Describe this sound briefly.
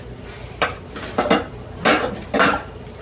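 Jars and cans clinking and knocking together on a kitchen cabinet's turntable shelf as a pug noses through them: irregular clatters throughout.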